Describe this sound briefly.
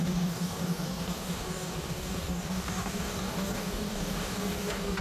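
Log truck's hydraulic knuckle-boom loader working while it unloads logs: the engine runs steadily under load, with hydraulic whine rising and falling in pitch as the boom and grapple move. A few short knocks come from the logs being dropped onto the pile.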